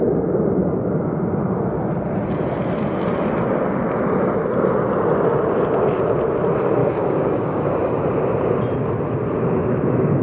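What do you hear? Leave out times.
Airbus A321 jet airliner taking off: the steady roar of its twin jet engines at takeoff power as it lifts off and climbs away.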